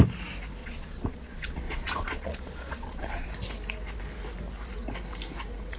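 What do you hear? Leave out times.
Close-miked eating sounds: a person biting and chewing soft braised pig brain, with wet mouth clicks and smacks and sips from a glass.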